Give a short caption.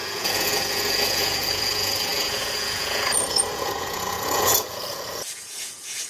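Flexible-shaft rotary carving tool running, its burr grinding and rasping into a block of wood over a steady motor hum.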